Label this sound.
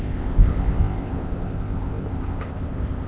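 traffic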